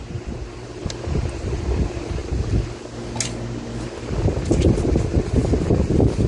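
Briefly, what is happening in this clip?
Handling noise.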